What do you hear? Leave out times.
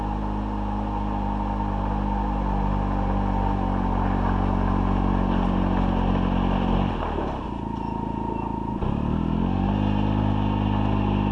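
Side-by-side utility vehicle's engine running and growing steadily louder.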